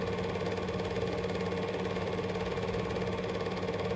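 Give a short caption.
Cine film projector running steadily: a constant mechanical whirr of the motor and film-advance mechanism with a steady hum.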